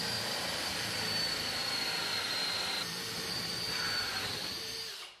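Cordless drill driving a hole saw through a block of wood. It runs steadily with a high motor whine that sags slightly under the load of the cut, then stops near the end.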